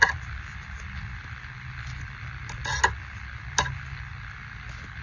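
Knitting needles clicking against each other as stitches are worked: two sharp clicks just after the start, a short rattle about two and a half seconds in, and one more click shortly after, over a faint low hum.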